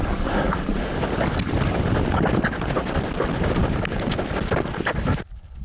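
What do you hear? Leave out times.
Orbea Rallon enduro mountain bike rolling over a stone-flagged trail: a steady rattle from tyres and frame with frequent sharp knocks as it hits the slabs, and wind on the microphone.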